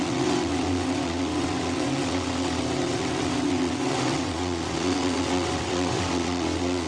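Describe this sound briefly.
Tow boat's engine running steadily at towing speed, a constant drone, over the rush of water from the churning wake.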